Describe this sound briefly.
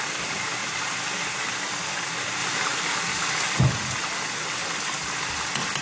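A spoon stirring basmati rice in a pot of boiling water, knocking against the steel pot now and then.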